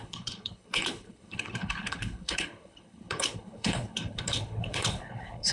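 Computer keyboard being typed on: irregular runs of keystroke clicks with short gaps between them.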